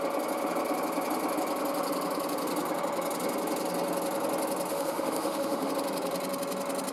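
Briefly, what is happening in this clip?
Engine lathe running steadily, turning a wooden workpiece, with an even hum and whine from its motor and gearing.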